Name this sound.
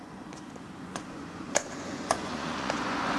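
footsteps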